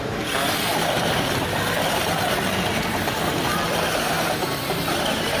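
Electric motor and gears of a remote-control toy truck running as it drives through sand.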